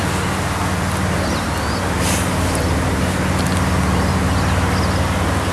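A steady low mechanical drone, with a few faint high chirps near the start and around one and a half seconds in.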